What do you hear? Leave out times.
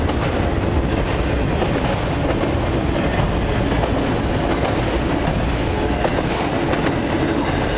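Long freight train of autorack cars rolling steadily past: a continuous rumble of steel wheels on rail with a running clickety-clack as the wheels go by.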